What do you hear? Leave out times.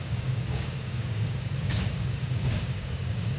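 Passenger train carriage rolling slowly, heard from inside: a steady low rumble of wheels and carriage.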